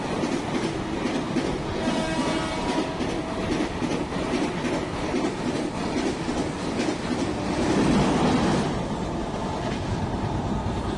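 Indian Railways express passenger coaches passing at speed close by: a continuous rush of noise with rapid clickety-clack of wheels over rail joints, swelling about eight seconds in.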